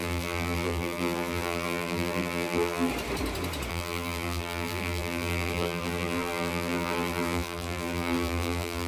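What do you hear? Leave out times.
Ice-crushing machine running steadily, a continuous mechanical clatter with no pause.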